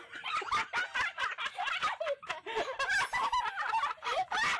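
A boy laughing hard while being tickled along the ribs, in loud cackling shrieks that come in quick bursts, with a man's laughter joining in.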